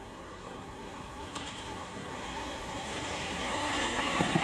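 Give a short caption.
South Western Railway Class 450 Desiro electric multiple unit running along the track.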